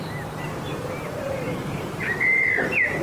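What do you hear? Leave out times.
Songbirds chirping and singing in short whistled phrases over steady low background noise.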